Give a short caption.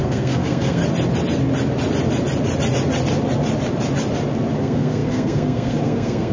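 Red wax crayon scratching back and forth on paper in quick strokes as a child colors.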